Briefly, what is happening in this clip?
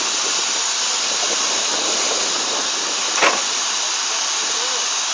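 A standing steam locomotive hissing loudly and steadily as it lets off steam.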